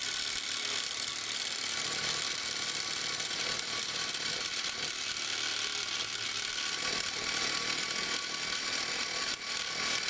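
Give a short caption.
Reciprocating saw running steadily, its carbide grit blade grinding through a piece of stainless steel held in a bench vise.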